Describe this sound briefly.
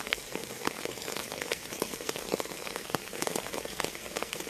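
Steady rain falling: a continuous hiss thick with many separate drop hits.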